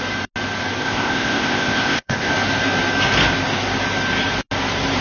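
Steady whirring of a kitchen appliance running, with a thin, steady high whine over it. The sound cuts out completely three times, each time for a moment.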